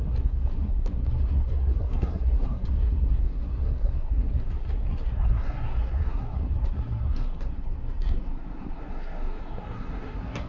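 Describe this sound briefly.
Inside the cab of a VDL city bus on the move: steady engine and road rumble, with scattered clicks and rattles.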